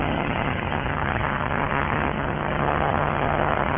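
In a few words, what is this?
bus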